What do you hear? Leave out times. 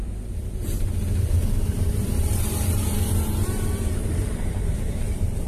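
Coach bus under way, heard from inside the cabin at the front: a steady low engine rumble with road noise.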